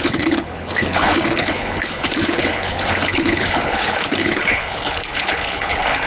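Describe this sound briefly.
A young Weimaraner digging in damp dirt.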